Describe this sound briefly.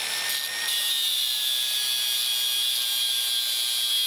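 Angle grinder with an abrasive disc grinding a piece of steel, its whine dipping and rising in pitch as it bears on the work.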